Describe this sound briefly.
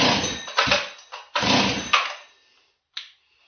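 Newly built Stihl 038 two-stroke chainsaw being pull-started cold: a run of rasping recoil-starter pulls with the engine turning over but not catching.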